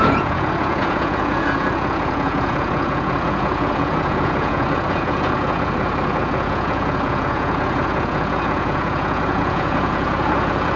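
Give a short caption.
Ford 3600 tractor's engine running steadily as the tractor travels along a dirt track.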